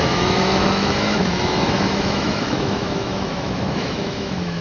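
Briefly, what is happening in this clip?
Sport motorcycle's engine heard from onboard.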